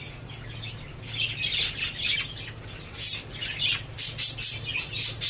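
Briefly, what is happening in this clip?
Pet budgerigars chattering in quick high chirps and warbles, over a steady low hum.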